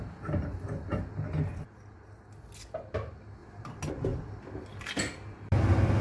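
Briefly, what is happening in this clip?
Kitchen handling sounds as herbs and whole spices are tipped into a steel pot of water: soft rustles, light knocks and a few sharp clicks.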